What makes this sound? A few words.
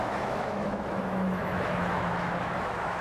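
turboprop aircraft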